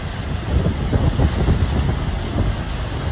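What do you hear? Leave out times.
Tornado winds and heavy rain: a dense, loud rush of storm noise with gusts buffeting the microphone.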